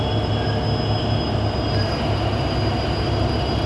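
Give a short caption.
Heavy engine machinery running steadily: a deep pulsing throb with a thin, steady high whine above it.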